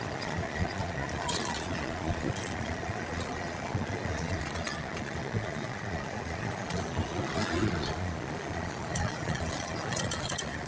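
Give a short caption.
Steady running noise of a vehicle crossing a bridge, heard from on board.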